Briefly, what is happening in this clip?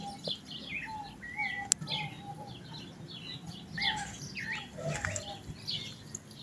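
Several small birds chirping faintly, with many short, overlapping calls all through, over a low steady hum and a few sharp clicks.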